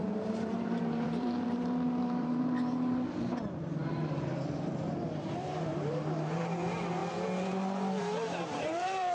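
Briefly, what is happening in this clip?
Several autocross race car engines revving hard on a dirt track, their notes climbing and dropping over and over as the cars accelerate, shift and brake for corners, with overlapping engine sounds from the field.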